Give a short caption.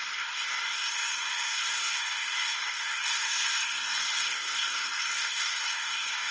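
Handheld butane gas torch on a screw-on cartridge, burning with a steady hiss.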